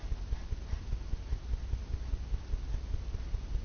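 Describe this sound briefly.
Steady low rumble with a fast, uneven throb throughout, like a motor or fan running.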